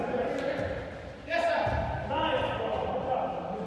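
Indistinct voices of players calling out during an indoor soccer game, growing louder about one and a half seconds in.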